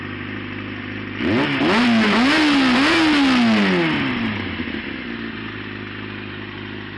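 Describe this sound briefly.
2004 Yamaha R6 inline-four with an aftermarket slip-on silencer: after a few light clicks.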